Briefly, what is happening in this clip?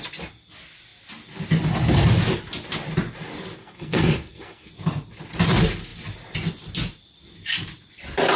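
Things being handled and shifted by hand: irregular knocks and scrapes.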